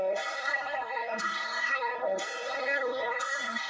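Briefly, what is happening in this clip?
Two bronze church bells, tuned to e² and b¹, swinging and ringing together for noon, their strokes overlapping in an uneven alternation with long ringing tails.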